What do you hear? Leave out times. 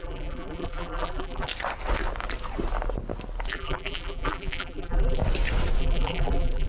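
Close-miked crunching and chewing of a mouthful of shaved ice, a dense run of irregular crunches, with a metal spoon scraping through the ice in the bowl.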